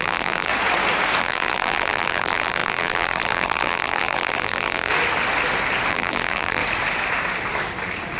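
Audience applauding steadily, then dying away near the end to a few scattered claps.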